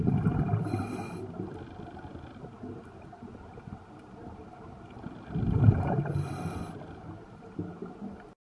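Scuba diver's exhaled breath bubbling out of a regulator underwater: two bubbling rumbles about five seconds apart, each ending in a short hiss. The sound cuts off suddenly near the end.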